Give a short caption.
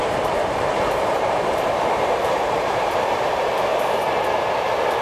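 A train hauled by a Swiss 'Crocodile' electric locomotive rolling past. Its wheels and side-rod drive make the rumbling clatter typical of these locomotives.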